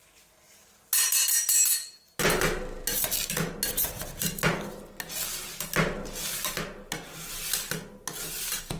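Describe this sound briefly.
Two metal spatulas chopping and scraping a cream and mustard mix on a stainless-steel rolled-ice-cream cold plate: repeated sharp taps of the blades on the plate with scraping between them.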